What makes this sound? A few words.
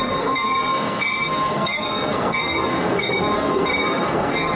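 freight train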